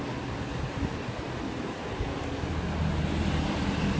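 A car engine idling steadily, with a few soft handling knocks.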